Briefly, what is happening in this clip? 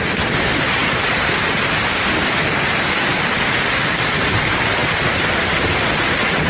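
Heavy rain pouring steadily.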